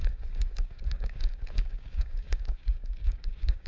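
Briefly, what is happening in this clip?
Noise from a GoPro strapped to a running dog's back: a low rumble with a rapid run of knocks and scrapes as the camera and harness jostle with its strides.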